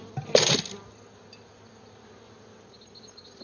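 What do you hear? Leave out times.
Honeybees humming steadily from an open hive colony, with scattered clicks and knocks of the frame grip and hive tool on the wooden frames.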